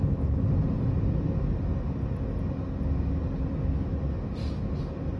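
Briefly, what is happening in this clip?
Tram cabin noise: steady low rumble of wheels and running gear with a faint hum, easing slightly as the tram runs into a stop.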